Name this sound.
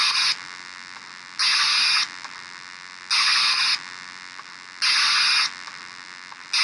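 static noise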